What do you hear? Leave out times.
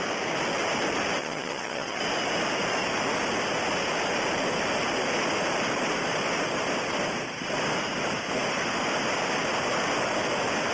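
Many fireworks rockets (coets) burning at once make a dense, continuous hissing.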